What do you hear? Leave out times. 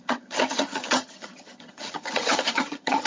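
Polystyrene foam packing inserts squeaking and scraping against a cardboard box, with irregular rustling of foam sheet and plastic wrapping as an appliance is unpacked by hand.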